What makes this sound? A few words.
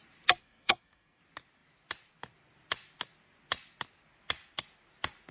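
hatchet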